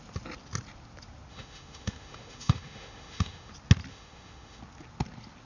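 A football being juggled and kicked: about eight short thuds of foot and knee touching the ball, spaced irregularly, the strongest around the middle.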